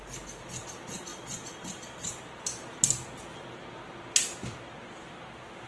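Tailor's scissors cutting cloth in a run of short, crisp snips, a few a second, that stop about three seconds in, with two sharper clicks about a second apart near the end.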